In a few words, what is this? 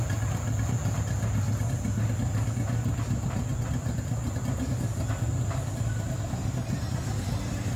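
engine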